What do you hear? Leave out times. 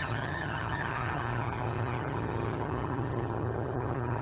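A steady low mechanical drone runs through throughout.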